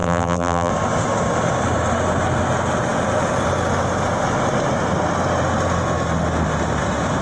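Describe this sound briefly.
Tractor-powered wheat thresher running steadily under load as straw is fed in: a continuous drone of the Al-Ghazi tractor's diesel engine and the machine's spinning threshing drum.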